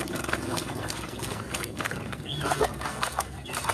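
Muddy water splashing and sloshing as a plastic toy crocodile is swished and scrubbed by hand, a quick string of small splashes over a steady low hum.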